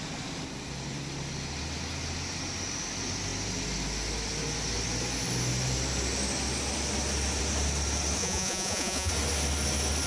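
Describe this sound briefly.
Alstom Coradia LINT 81 diesel multiple unit running its diesel engines as it pulls out of the station.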